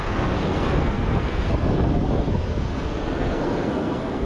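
Strong wind buffeting the microphone, a steady noise heaviest in the low end, over the wash of sea surf.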